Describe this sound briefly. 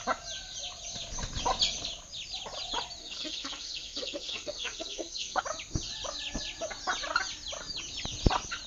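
Birds chirping rapidly and without pause.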